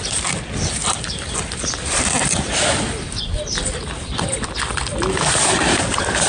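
Baby goat nibbling and chewing fresh grass and clover from a hand: faint crisp clicks of biting and tearing, busiest about two seconds in. A soft rustle of handled leaves follows near the end.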